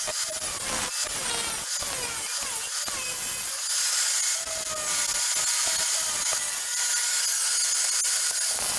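Angle grinder cutting and grinding spring steel: a steady, high, hissing grind as the disc bites into the metal, its pitch sliding a little as the load changes.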